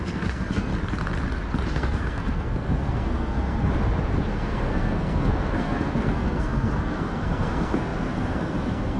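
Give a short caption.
Busy city street ambience: steady road traffic passing on the street beside the pavement, a continuous low rumble of engines and tyres.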